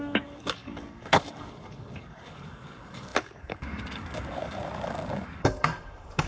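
Skateboard wheels rolling on pavement, broken by a string of sharp wooden clacks as the board's tail pops and the board slaps down; several clacks come close together near the end.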